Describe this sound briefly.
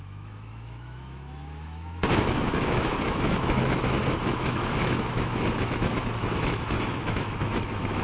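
Yamaha motorcycle at road speed.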